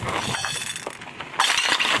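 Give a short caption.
A car tyre rolling over and crushing a series of objects, giving repeated loud cracking, crunching and shattering of plastic and glass containers. The car's engine runs underneath some of the crushes.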